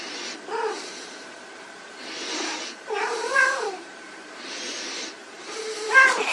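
Persian kitten mewing three times: a short high mew about half a second in, a longer mew that rises and falls about halfway through, and another short mew near the end.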